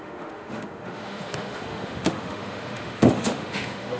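Slaps and thuds of a gymnast's round-off back tuck on an inflatable air track. There is a sharp slap a little after two seconds, then the loudest thump, the landing on a crash mat, just after three seconds.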